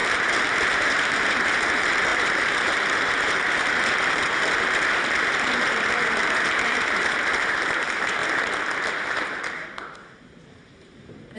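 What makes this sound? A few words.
applause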